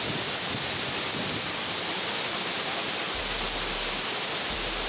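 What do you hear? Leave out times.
Waterfall cascading over boulders: a steady, loud rushing hiss of falling water, unchanging throughout.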